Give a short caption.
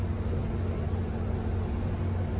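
Volvo B7TL double-decker bus's six-cylinder diesel engine thrashing hard under load at road speed, heard from inside the bus, with tyre and road noise.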